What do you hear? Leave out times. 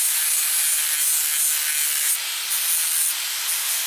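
Scattered clicks and rattles of handling as a flap disc is fitted onto an angle grinder.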